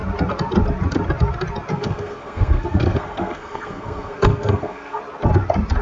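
Typing on a computer keyboard: a run of irregular key clicks over a low background rumble.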